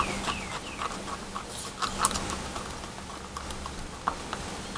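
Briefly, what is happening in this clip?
A stirrer scraping and tapping against the walls of a plastic cup while it folds thick two-part silicone rubber.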